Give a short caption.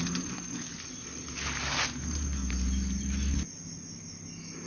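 Steady high-pitched insect drone of crickets in tropical undergrowth.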